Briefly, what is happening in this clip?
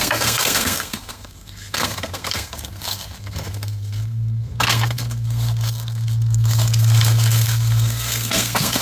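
Dry twigs and branches rustling, crackling and snapping as they are gathered and handled, with scattered sharp cracks.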